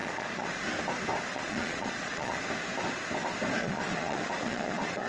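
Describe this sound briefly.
Steam train running, with a fast, irregular clatter of short clicks over a steady hiss of steam.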